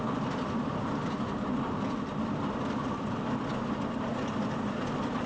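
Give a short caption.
Hay bale elevator running steadily, its chain conveyor and drive motor giving a continuous mechanical clatter.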